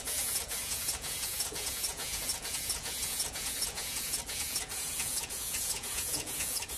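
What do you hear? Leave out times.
Eyelet pin auto-insertion machine for circuit boards running.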